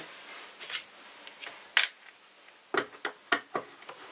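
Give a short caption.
Screwdriver working screws out of the plastic underside of a Vorwerk VR100 robot vacuum, with irregular clicks, knocks and rubbing of plastic parts being handled.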